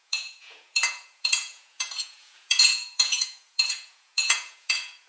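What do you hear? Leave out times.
A metal spoon scraping and tapping flaked tuna off a ceramic plate.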